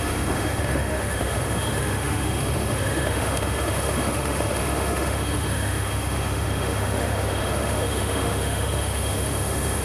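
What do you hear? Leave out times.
Helicopter in flight heard from inside its cabin: a loud, steady low rotor drone with thin, steady high engine whines above it.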